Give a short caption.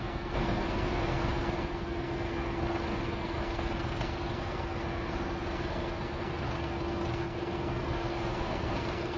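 Diesel locomotive engines idling, a steady heavy hum carrying a held, slightly wavering tone.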